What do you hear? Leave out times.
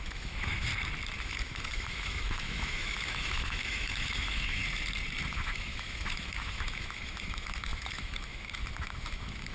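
Footsteps crunching in fresh snow, a steady run of short irregular crunches.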